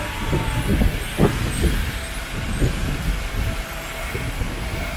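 Street traffic: vehicles rumbling past, a continuous low rumble with a few short thuds.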